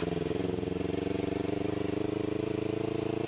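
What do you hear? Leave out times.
Motorcycle engine running under way, its pitch holding fairly steady.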